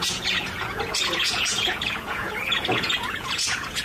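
Muscovy-cross duckling peeping: short, high chirps at irregular intervals, one of the loudest near the end.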